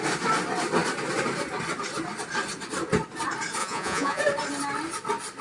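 Busy kitchen chatter of several people talking over one another, mixed with rapid scraping and clicking of metal bowls and utensils being worked at the counter, with one sharper knock about three seconds in.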